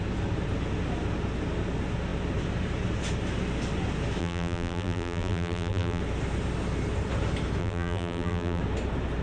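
Steady low rumble of a Mercedes-Benz city bus's engine, heard from inside the passenger cabin while the bus stands nearly still. A single short knock comes about five and a half seconds in.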